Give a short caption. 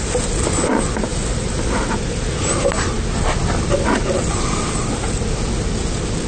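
Handling noise from a handheld camera: a few sharp clicks and a soft knock over steady hiss.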